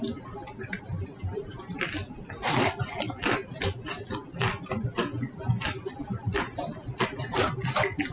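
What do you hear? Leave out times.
A person chewing fried chicken close to the microphone: irregular short wet smacking and mouth sounds, a few louder ones standing out.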